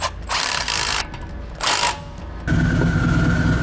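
Cordless drill with a socket driving bolts in a few short runs, the last one the loudest. About two-thirds of the way in, a steady low machine hum with a high whine begins.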